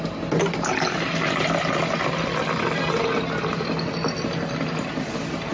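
Water streaming from a Dr Aquaguard Geneus water purifier's dispenser spout into a plastic bottle, filling it, over a steady low hum.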